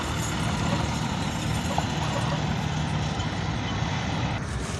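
Tractor engine running steadily as it pulls a loaded trailer away.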